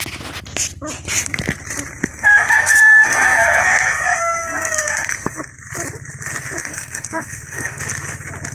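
A rooster crowing once. The call starts about two seconds in and lasts about three seconds, its last note drawn out and falling. A low steady hum and small scattered clicks run underneath.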